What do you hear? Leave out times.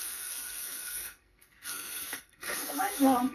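Aerosol hairspray sprayed onto hair.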